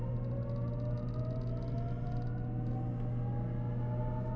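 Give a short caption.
JR Kyushu 813 series electric train accelerating away from a station.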